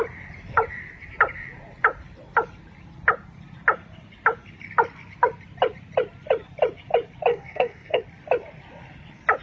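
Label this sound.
bird call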